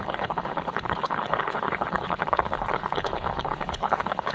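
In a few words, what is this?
boiling soup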